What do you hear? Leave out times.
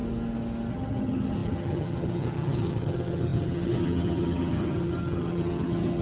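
Hydraulic iron baler's power unit running.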